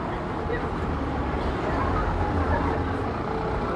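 A car driving slowly past close by on a paved street, its engine and tyre rumble growing louder towards the middle as it passes, with passers-by talking.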